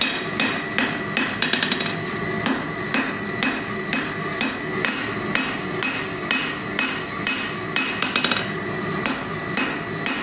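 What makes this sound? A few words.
blacksmith hammering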